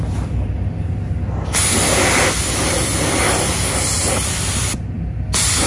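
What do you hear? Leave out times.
Compressed-air paint spray gun hissing as it sprays paint in long passes.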